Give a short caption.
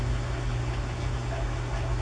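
A steady low mechanical hum with a rumble beneath it, like an engine idling, unchanging throughout.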